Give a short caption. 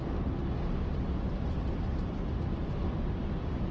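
Steady in-cab drone of a Scania R580's V8 diesel engine and its tyres on the road, heard from the driver's seat while the truck cruises at an even speed.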